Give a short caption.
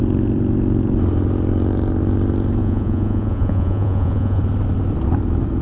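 Harley-Davidson Dyna V-twin running at road speed through a Bassani Road Rage exhaust, a steady loud engine note that shifts in pitch a few times as the throttle changes.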